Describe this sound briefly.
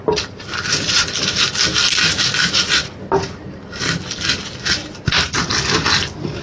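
A pestle grinding shallots, garlic, chilies and salt against a clay mortar into a spice paste.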